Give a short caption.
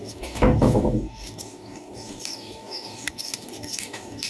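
Scissors snipping and clicking as they cut through a thin rubber bladder around its valve: a scatter of small, sharp clicks.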